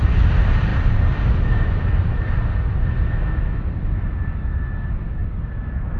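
Jet airliner engine noise: a steady deep rush with a faint high whine, slowly fading and growing duller.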